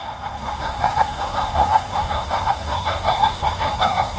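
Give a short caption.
Sound unit of a G-scale model steam locomotive: a steady run of rapid exhaust chuffs.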